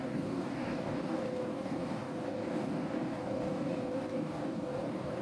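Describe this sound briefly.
A steady mechanical drone with a constant hum held at one pitch.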